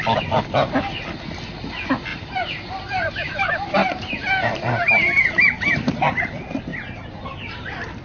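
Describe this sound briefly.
Farmyard poultry calling: Embden geese and chickens.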